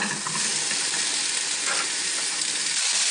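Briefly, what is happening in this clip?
Sliced onion and chicken-breast sundae (Korean sausage) frying in a nonstick pan on a gas stove, sizzling.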